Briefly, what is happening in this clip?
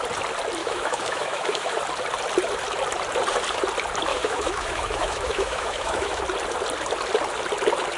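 Shallow rocky stream running steadily over stones, a continuous burble of moving water.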